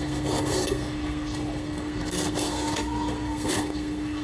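Large kitchen knife cutting into a whole silver fish behind the head and pectoral fin, the blade rubbing and scraping through the flesh on a plastic cutting board, with three sharp clicks, the loudest about three quarters of the way through. A steady low hum runs underneath.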